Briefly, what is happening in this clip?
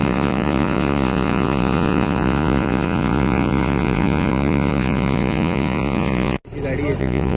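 JCB backhoe loader's diesel engine running under load as it works its front bucket in loose earth.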